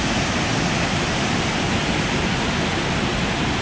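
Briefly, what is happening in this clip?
Running Eagle Falls pouring from its cliff-face cave into the plunge pool: a steady, unbroken rush of falling water.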